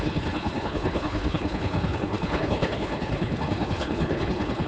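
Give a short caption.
ICF passenger coach running at speed, heard from its open doorway: steady wheel-on-rail rumble with clickety-clack over the rail joints and rushing air.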